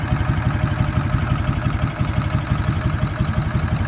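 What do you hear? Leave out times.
BMW R50's air-cooled flat-twin engine idling steadily with an even, rapid exhaust beat.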